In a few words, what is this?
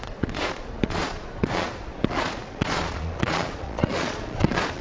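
fireworks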